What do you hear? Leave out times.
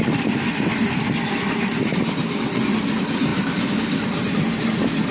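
1929 Ford Model A roadster pickup's four-cylinder engine idling steadily.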